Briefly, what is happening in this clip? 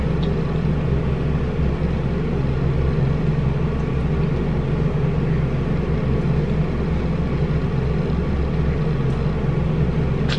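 A steady low hum, with a few faint clicks of eating.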